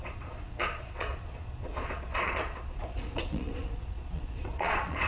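Steel R8 collet being slid by hand up into a Bridgeport milling machine spindle and worked in it, giving light metallic clicks and scrapes and one sharp metal clink about four and a half seconds in, the loudest sound. The collet is being test-fitted over the freshly replaced collet alignment set screw to check that it slides in as it should.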